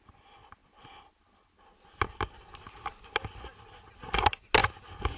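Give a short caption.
Wind rushing over a paraglider pilot's action-camera microphone.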